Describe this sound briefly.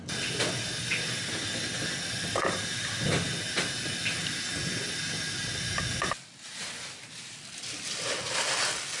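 Kitchen food-preparation sounds: a knock from the metal pot and its lid.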